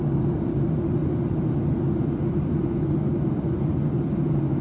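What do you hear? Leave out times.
Steady cabin noise of a Boeing 737-700 in flight: a constant drone of its CFM56-7B jet engines and airflow over the fuselage, with an even low hum and no change in pitch or level.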